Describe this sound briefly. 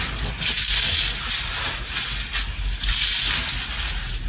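Soft rustling of a puffer jacket's fabric as the wearer moves in it, hands in the pockets.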